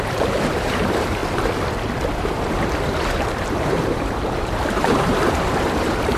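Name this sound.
waterfall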